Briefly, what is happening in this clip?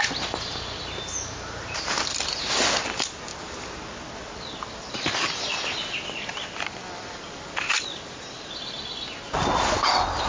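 Knife handling: a series of sharp metallic clicks and snaps as blades are drawn and folding knives flicked open, with a few short whooshes between them.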